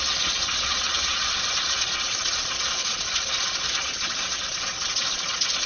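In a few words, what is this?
water tap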